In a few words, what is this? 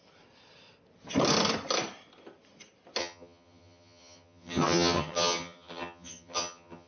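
scooter kickstart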